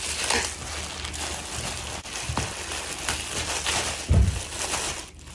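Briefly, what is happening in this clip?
Clear disposable plastic gloves crinkling and rustling as hands handle a twisted cotton shirt and band it with a rubber band.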